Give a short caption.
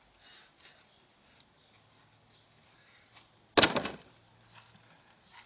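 Handling noise on the recording phone.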